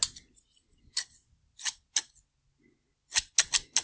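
A pair of scissors snipping, about eight short, sharp cuts at uneven intervals, with a quick run of three or four near the end.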